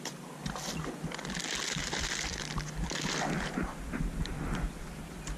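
Plastic bait bags and packaging crinkling as they are handled, then crunching footsteps through dry grass, dead stalks and twigs on the riverbank.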